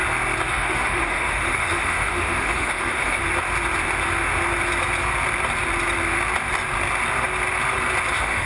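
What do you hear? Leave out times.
Off-road race truck's engine running hard at speed, its pitch wavering, buried in steady heavy wind and road noise as heard from an onboard camera.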